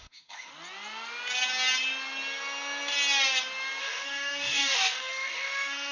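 A small motor's steady whir that starts just after a cut, climbs in pitch for about a second as it spins up, then holds with slight swells and dips in pitch.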